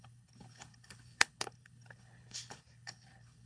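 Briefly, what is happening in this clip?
Handling noise: scattered clicks and light taps of plastic DVD cases being picked up and set down, over a faint steady low hum.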